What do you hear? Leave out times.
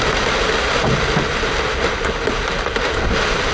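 Hail and heavy rain drumming on a car's windshield and roof, heard from inside the cabin, with a few sharp single stones cracking against the glass.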